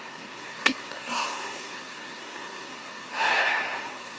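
A person breathing through the nose: two short sniffs, the second about three and a half seconds in. A single sharp click comes about half a second in, over a faint steady hiss.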